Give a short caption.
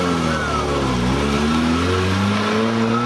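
Small four-cylinder classic cars driving past one after another, each engine rising in pitch as it accelerates and dropping back at the gear changes. The sound cuts abruptly from one car to the next a few times.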